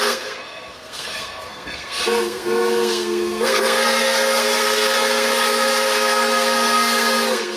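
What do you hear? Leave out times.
Steam locomotive whistle sounding a chord of several tones.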